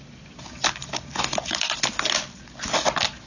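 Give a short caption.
Photocards in clear plastic sleeves and toploaders being handled and shuffled: crinkly plastic rustling and clicking.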